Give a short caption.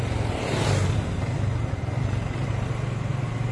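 Motorcycle riding along a road at steady speed: its engine and the road and wind noise make a steady low rumble, with other motorbikes and traffic passing.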